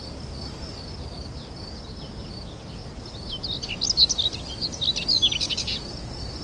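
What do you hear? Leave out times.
A steady, rapidly pulsing insect trill like crickets.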